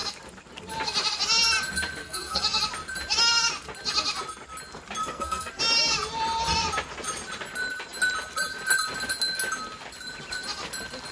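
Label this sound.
goat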